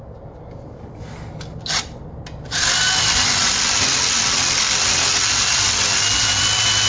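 Cordless power drill running steadily for about four and a half seconds, starting about two and a half seconds in and cutting off sharply. A short rattle comes a little before it.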